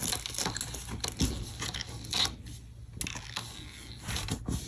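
Hands handling a necklace of painted wood beads and tube beads and laying it out on a mat: scattered light clicks and brief rustles, the loudest about two and a half seconds in.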